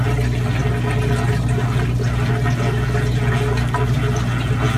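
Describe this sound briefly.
Aquarium filter running: steady water flow over a low, even hum.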